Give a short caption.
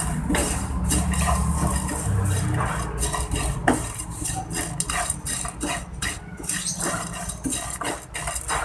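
Wooden spatula stirring and scraping rice grains with pieces of kencur and turmeric around a dry non-stick frying pan as they are dry-roasted.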